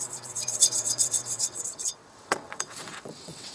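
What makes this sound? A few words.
steel wool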